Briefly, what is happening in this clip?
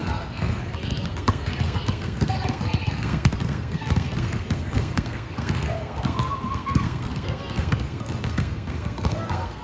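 Several basketballs being dribbled on a hardwood gym floor, with many irregular, overlapping bounces, and children's voices throughout.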